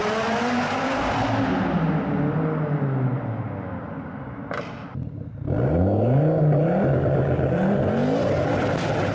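Car engine at high revs winding down, its pitch falling over about four seconds. About five seconds in it comes back suddenly with a burst of revving, the revs climbing several times.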